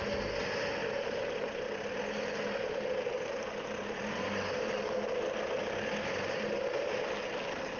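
Mitsubishi L200 pickup's diesel engine running steadily at low revs as the truck crawls through a deep rut.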